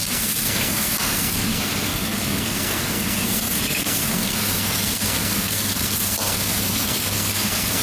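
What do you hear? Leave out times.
Food sizzling in hot oil in a wok, with a metal ladle scraping and clicking against the pan as it is stirred.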